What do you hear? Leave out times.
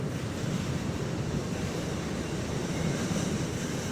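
Long CN freight train crossing a steel girder bridge, led by a GE ET44AC diesel locomotive.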